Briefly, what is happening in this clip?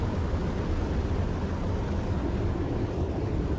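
Mountain stream rushing and splashing between granite boulders, a steady close-up rush of water.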